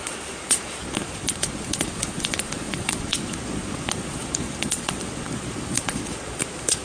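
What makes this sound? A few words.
rain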